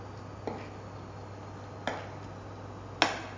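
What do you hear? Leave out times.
Metal fork clinking against a ceramic bowl while crayfish pieces are turned through tempura batter: about six sharp taps, irregularly spaced.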